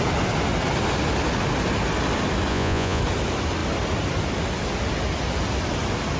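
Steady rush of a fast white-water river pouring over rapids, an even roar of water.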